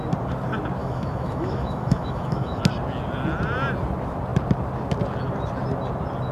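Outdoor football training-pitch ambience: a steady low rumble with scattered sharp knocks of footballs being kicked, and faint distant voices.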